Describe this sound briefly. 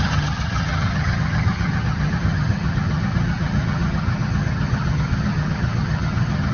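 Yamaha Venture 1300's V4 engine idling steadily while its carburettors are balanced against vacuum gauges.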